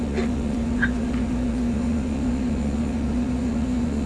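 A steady low hum with one constant tone running through it, and two faint short chirps about half a second and a second in.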